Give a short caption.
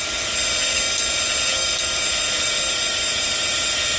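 Wood lathe running with a steady whine as it spins a wooden blank.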